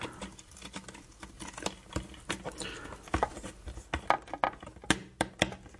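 Small plastic clicks and taps as a circuit board is pressed and shuffled back into a cheap analog multimeter's plastic case. The handling is irregular, like typing, with sharper clicks in the second half.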